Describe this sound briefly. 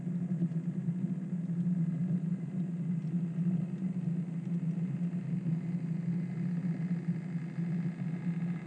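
OO gauge model train running on the layout: a steady low engine-like hum from the locomotive.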